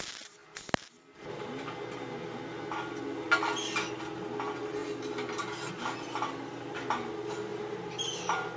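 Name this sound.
MIG welder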